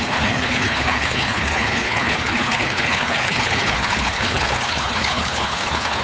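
HO-scale model train running along the layout's track: a steady rolling hiss with no distinct knocks or pauses.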